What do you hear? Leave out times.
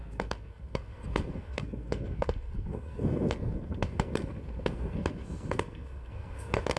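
Fireworks display.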